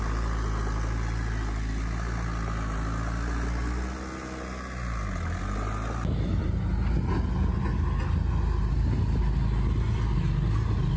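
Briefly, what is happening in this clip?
Heavy diesel engine of earthmoving machinery running.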